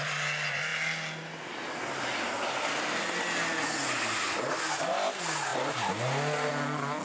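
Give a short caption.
Rally cars at full throttle on a special stage, engines revving up through the gears and dropping back at each shift as they pass one after another.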